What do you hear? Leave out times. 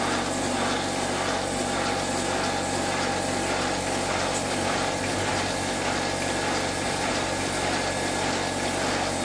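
Chassis of a 7¼-inch-gauge model of the class 41 steam locomotive running on compressed air on a roller stand: a steady rhythmic chuffing from the air-driven cylinders, with the rods and valve gear clattering, over a steady hum.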